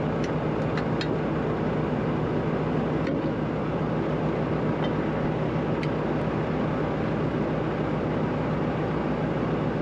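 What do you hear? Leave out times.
Case IH 8250 combine's diesel engine running steadily.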